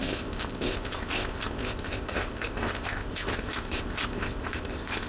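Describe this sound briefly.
Biting and chewing crispy cheese-powdered fried chicken.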